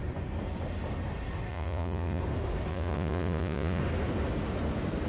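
Freight train of boxcars rolling past at close range: a steady, loud rumble of wheels on the rails that cuts off suddenly near the end.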